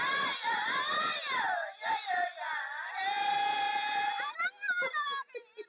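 High-pitched human screaming: a loud sliding cry, then a long steady held shriek in the middle, breaking into short choppy cries near the end.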